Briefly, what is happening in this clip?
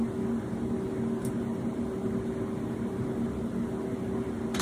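Steady electrical hum of a running household appliance, with a few fixed low tones.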